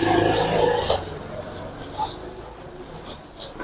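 Packaging being handled as a gimbal is lifted out of its box: rustling with a few light clicks. For about the first second a pitched, voice-like sound runs over it.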